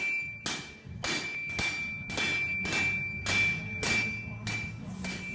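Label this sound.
sledgehammer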